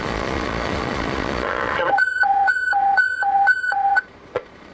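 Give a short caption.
Fire engine running with a steady low throb.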